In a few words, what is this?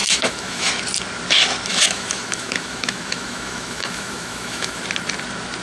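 paper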